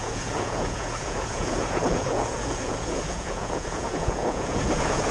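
Wind rushing over a GoPro's microphone during a ski run, with the steady hiss and scrape of skis sliding over snow.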